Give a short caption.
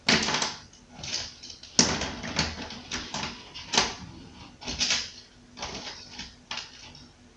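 Coloured pencils and pens clicking and rattling against each other as a hand rummages through a fabric pencil case: an irregular string of short clicks and rustles.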